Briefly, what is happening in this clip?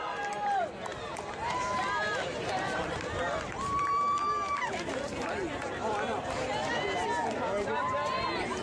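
Crowd of spectators shouting and calling out to runners, many voices overlapping, with a few long drawn-out yells.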